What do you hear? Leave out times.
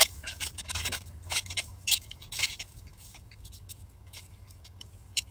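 Scattered light metal clicks and clinks, with short scraping stretches, as steel greenhouse-frame pipes and their clamp fittings are handled and fitted together.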